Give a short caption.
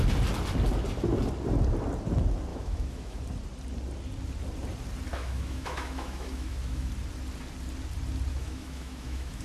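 Thunderstorm with steady rain and rolls of thunder.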